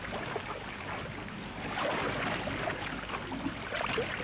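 Water sloshing and splashing around a herd of elephants swimming across a river, with louder splashes about two seconds in and again near the end.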